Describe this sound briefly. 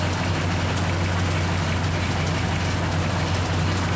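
Large antique tractor engine running steadily at idle after a cold start, an even, heavy low-pitched drone with no change in speed.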